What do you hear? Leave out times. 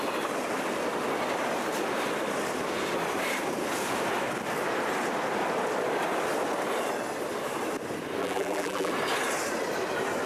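Intermodal freight train cars carrying trailers and containers rolling steadily past close by, their steel wheels running on the rails.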